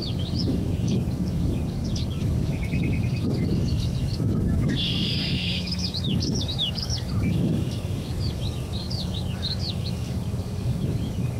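Several songbirds singing and chirping: quick, high sliding notes and a short buzzy trill about two and a half seconds in, over a low, uneven rumble.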